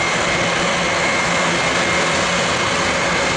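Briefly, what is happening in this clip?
Airbus A400M's four Europrop TP400-D6 turboprop engines running at low power while taxiing: a steady, loud propeller drone with a constant high whine on top.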